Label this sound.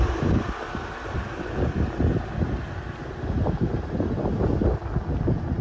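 wind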